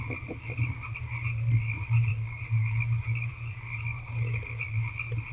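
A chorus of frogs croaking without a break: a low pulsing drone with a steady higher trill over it.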